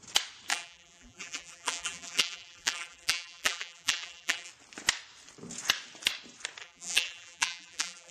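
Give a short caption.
Escrima sticks clacking against each other in a fast partner drill.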